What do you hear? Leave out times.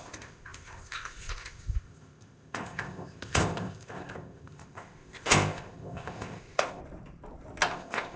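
Collapsible K&J dog crate being assembled: its side rail and panels knock and clack together and the latches are snapped shut, a run of irregular sharp clacks and knocks, some loud.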